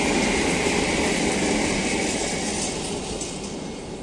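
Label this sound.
freight train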